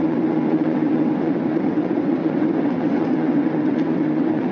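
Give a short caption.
Steady cabin noise of a Boeing 767-300 airliner in flight, heard from inside the cabin: an even rush of engine and airflow with a low hum.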